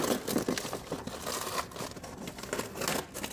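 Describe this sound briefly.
A taped cardboard parcel being cut and torn open by hand.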